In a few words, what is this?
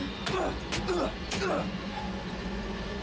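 voice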